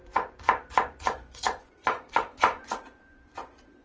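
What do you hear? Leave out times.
Chef's knife slicing myoga buds on a wooden cutting board.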